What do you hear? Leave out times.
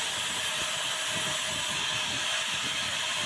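Sawmill band saw running steadily and ripping white meranti planks into boards: a constant whirring cut with a steady hum. Occasional knocks come through.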